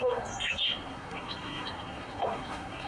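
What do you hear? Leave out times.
Small songbirds chirping.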